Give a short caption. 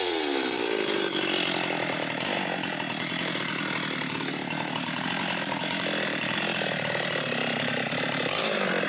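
Husqvarna 390 XP two-stroke chainsaw.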